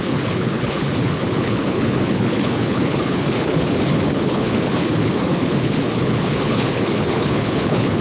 Wind in the marram grass at Newborough / Niwbwrch, recorded with a Zoom H4n recorder and Rode wind muff and tripod. Bass cut EQ applied.
Llanfairpwllgwyngyll, UK